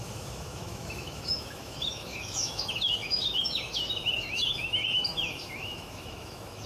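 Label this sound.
bird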